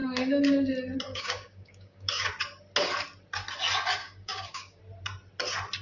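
Metal ladle scraping and stirring thick masala in a metal pan while it roasts, in quick repeated strokes about three a second from about one and a half seconds in. A brief hummed voice near the start.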